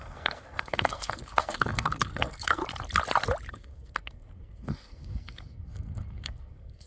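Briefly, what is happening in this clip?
An agate nodule being sloshed and rubbed by hand in shallow river water, washing off the dirt.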